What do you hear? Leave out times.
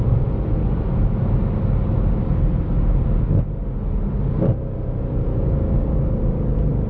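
Tuned Mercedes C63 AMG's 5.5-litre biturbo V8 heard from inside the cabin at high autobahn speed. The engine runs loud and steady under load, its pitch slowly rising in stretches, with a few brief breaks and dips in the sound along the way.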